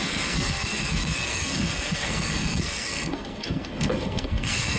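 Mountain bike ridden along a dirt trail, picked up by a GoPro: an uneven low rumble and rattle over a steady hiss.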